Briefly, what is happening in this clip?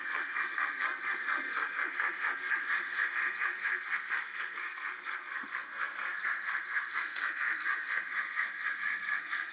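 Roco H0-scale BR 85 model steam locomotive's sound decoder playing fast, steady steam chuffing through its small speaker as it pulls coaches, with the model's wheels clattering over the track.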